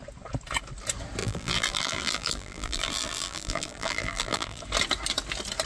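Paper pie bag rustling and flaky pastry crackling as a bitten pie is handled: a run of small, scattered crackles, busiest about one and a half seconds in.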